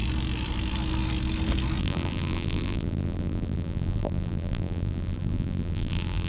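Okuma Classic XT baitcasting levelwind reel being cranked in two spells, a whirring, gear-driven rasp, as a hooked blue catfish is reeled in against the rod's bend. A steady low hum lies under it.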